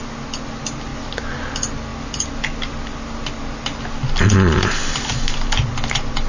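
Scattered computer keyboard taps and mouse clicks, sharp single clicks at an uneven pace, over a faint steady hum. About four seconds in, a short wordless vocal sound.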